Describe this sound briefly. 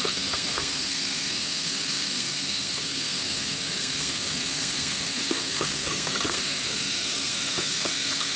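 Steady hiss with a faint low hum under it, the running background of a powered-up Haas VF-5SS CNC vertical mill, with a few faint ticks.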